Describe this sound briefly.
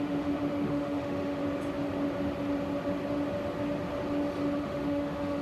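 Interior of a tram: a steady electrical hum of unchanging pitch over the car's running noise.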